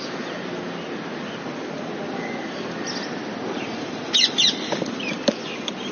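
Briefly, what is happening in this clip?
Rose-ringed parakeets calling while feeding.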